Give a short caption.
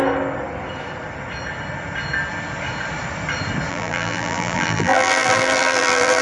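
Norfolk Southern freight train led by ES44AC locomotive 3650 sounding its air horn for a grade crossing.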